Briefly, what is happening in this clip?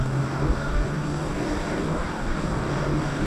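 Lyric Graffiti e-bike's electric motor whining under way, its pitch slowly rising and falling with speed, over a steady hum and rush of tyre and wind noise.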